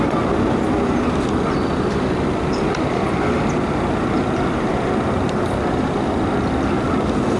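Helicopter flying overhead: steady rotor and turbine noise with a low, rapid beat from the blades. A single brief click about two and a half seconds in.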